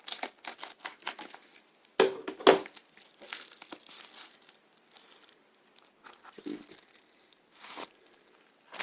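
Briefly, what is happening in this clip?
Kraft paper envelope being torn open and its wrapping crinkled as a graded card slab is unwrapped.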